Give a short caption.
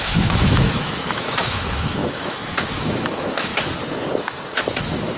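Roman candle batteries firing in a fan, each shot a sharp pop as it throws a star.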